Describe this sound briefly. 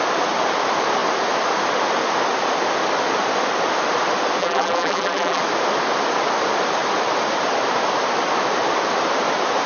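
Mountain stream rushing steadily over rocks and riffles, the water running high after heavy rain.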